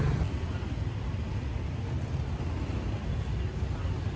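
Steady low rumble of street traffic with engines running. Near the end it cuts abruptly to louder, fuller traffic noise.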